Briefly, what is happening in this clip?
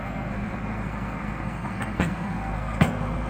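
Backhoe loader's diesel engine running steadily under hydraulic load as the bucket digs into soil.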